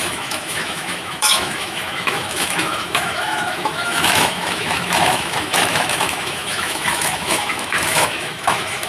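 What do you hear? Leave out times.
Scattered light clicks and knocks of hand work packing food into plastic bags: a spoon against the bowl and the handling of bags.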